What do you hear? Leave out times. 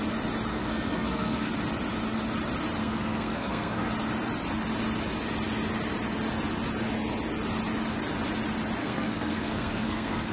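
Combine harvester harvesting corn with a John Greaves corn header: engine and header drives running under load in a loud, steady mechanical din with a constant low hum.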